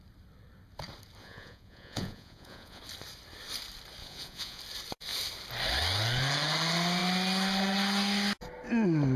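DeWalt random orbital sander spinning up with a rising whine about six seconds in, then running steadily at full speed before it is switched off and winds down near the end. A sharp click comes about two seconds in.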